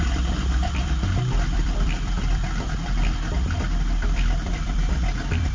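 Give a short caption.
Volvo Penta 7.4 GSi big-block V8 marine engine running on a bench test run out of the boat, mostly steady.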